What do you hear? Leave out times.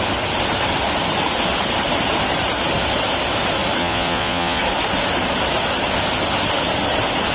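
Small garden waterfall: thin streams of water splashing steadily into a shallow rock pool.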